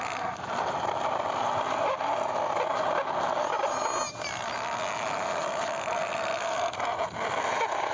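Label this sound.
car engine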